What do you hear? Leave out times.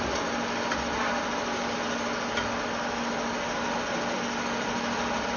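Steady machine hum over an even hiss, with a few light clicks.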